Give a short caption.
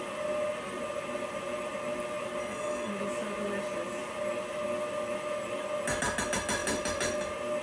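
Electric stand mixer whipping aquafaba on medium speed: a steady motor whine, with a few sharp clicks and a brief rattle from a spoon as powdered sugar is added.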